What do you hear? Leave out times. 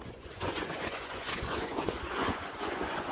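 Skis or a board sliding and scraping over snow on a downhill run, the rushing noise swelling and easing with each turn, with wind buffeting the microphone.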